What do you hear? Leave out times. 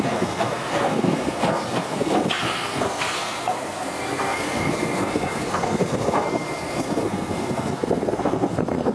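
NSWGR C36-class steam locomotive 3642 running past.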